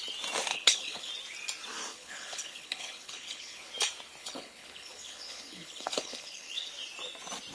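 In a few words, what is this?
mattock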